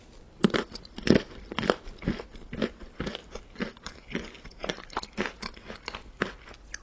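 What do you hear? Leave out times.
Close-up crunching and chewing of a chocolate ice cream cone: the hard chocolate coating and crisp wafer cone crackle in a dense run of sharp clicks as it is bitten and chewed, with a few louder bites.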